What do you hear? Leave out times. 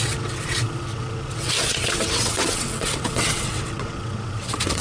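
Old paper sheets rustling and crackling as they are picked up, flipped and set down by hand, in several short bursts.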